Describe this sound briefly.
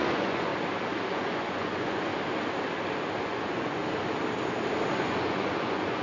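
Steady outdoor rushing of wind and water, with no distinct ship engine tone.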